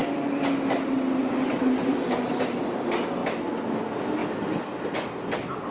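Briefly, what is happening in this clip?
JNR 103 series electric commuter train running along the platform and slowing: wheels clack over the rail joints, and a motor whine falls slowly in pitch as the train brakes.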